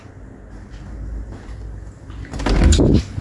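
A door being opened: one short knock-and-rub about three seconds in.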